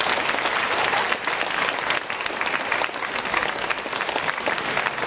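A large audience of students applauding: dense clapping from many hands that holds steady and eases slightly near the end.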